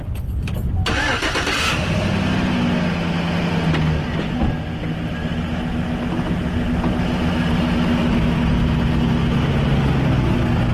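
Chevrolet Silverado pickup's engine cranking and catching about a second in, then idling steadily. A sharp thump comes just before it starts and another about four seconds in.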